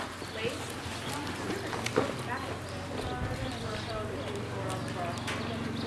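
Horses' hoofbeats on soft dirt arena footing, with people's voices talking in the background and a sharp click a little over one and a half seconds in.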